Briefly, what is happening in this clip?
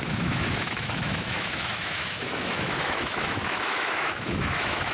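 Wind rushing over the microphone during a fast ski descent, mixed with the hiss and scrape of skis carving over packed snow.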